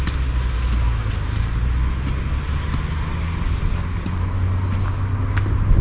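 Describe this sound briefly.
Low, steady engine rumble of a distant motor vehicle, with footsteps on gravel steps clicking over it.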